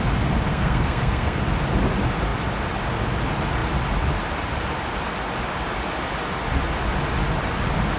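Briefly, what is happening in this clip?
Steady rain hissing.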